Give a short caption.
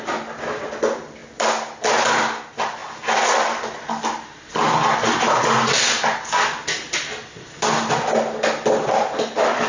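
Rummaging in a clear plastic storage tub and handling a small packet: an irregular run of plastic rustles and crinkles with a few sharp knocks.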